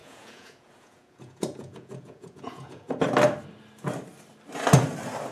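Land Rover transmission handbrake drum being worked off and handled on a steel-topped workbench: irregular scrapes and knocks of metal on metal. The loudest scrape-and-clunk comes about four and a half seconds in.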